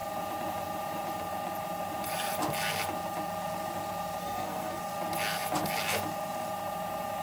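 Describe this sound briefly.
Prusa MK4 3D printer fitted with a homemade screw-type pellet extruder, printing the first layer of a part: a steady motor whine, with brief louder rasps several times.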